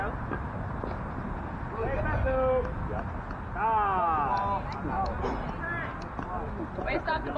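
Players' voices calling out across a softball field during a play: a few short shouts, a longer falling call about three and a half seconds in, and more voices near the end.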